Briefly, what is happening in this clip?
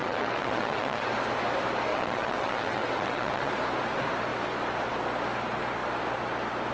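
O scale model freight train rolling along the layout's track: a steady rushing rumble of wheels on rail.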